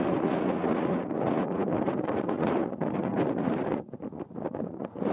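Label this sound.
wind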